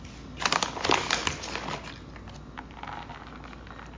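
Plastic bag of grated cheese crinkling as it is handled for about a second, with quieter rustling a couple of seconds later.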